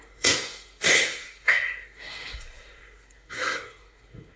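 Two sharp breathy exhalations from a man, about half a second apart, then a light click and, a little later, a brief scrape of a utensil in a bowl of stew.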